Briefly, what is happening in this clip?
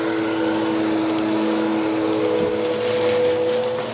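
Bissell CleanView upright vacuum running on carpet, its motor a steady hum whose pitch shifts slightly as it is pushed back and forth. A few brief crackles come as debris is sucked up through the brushroll.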